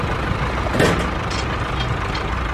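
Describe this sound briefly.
Steady truck engine idling, a low even rumble.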